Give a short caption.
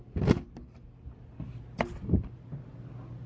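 Handling noise from the camera being picked up and moved: about five knocks and bumps over a steady low hum.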